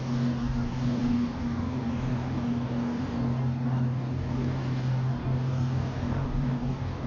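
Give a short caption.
Large motor yacht's engines running with a steady low drone, over the rush of water and wind.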